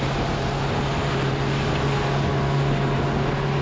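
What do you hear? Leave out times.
Motorboat under way at speed.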